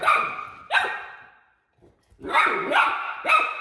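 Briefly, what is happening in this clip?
Puppy barking in quick runs of three to six high, sharp yaps, with short pauses between the runs.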